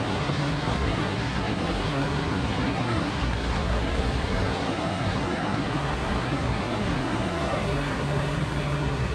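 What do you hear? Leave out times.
Steady, loud rushing noise with a faint low hum underneath that wavers in pitch.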